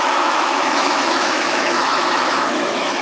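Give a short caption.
Garden hose spray nozzle running water into a plastic bucket of dish-soap water, a steady rushing splash that whips up thick suds.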